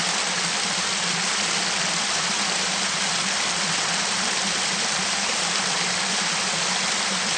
Strawberry creek running through the Berkeley campus.. I was surprised to se a number of craw fish in it...